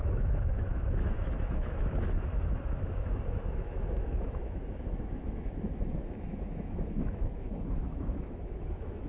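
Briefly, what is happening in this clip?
Wind buffeting the microphone of a camera carried by a moving electric-unicycle rider: a low rumble that swells and dips.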